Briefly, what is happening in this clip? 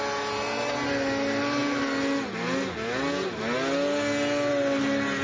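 Snowmobile engine revving hard, held at high revs.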